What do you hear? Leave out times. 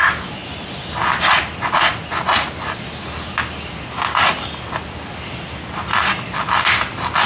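Kitchen knife chopping peeled ginger into small pieces on a wooden cutting board: irregular sharp cuts, some in quick runs, with short pauses between.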